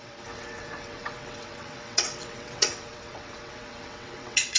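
A pot of pork boiling uncovered, a steady bubbling. A few sharp metal taps from a utensil against the pot as the meat is tested for tenderness come about two seconds in and just before three, with a louder cluster near the end.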